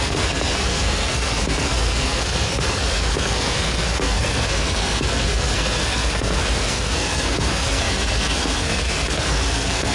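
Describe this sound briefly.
Heavy monsoon rain pouring steadily.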